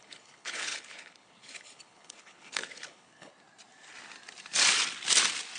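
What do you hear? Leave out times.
Dry leaf litter crackling and rustling under footsteps and handling.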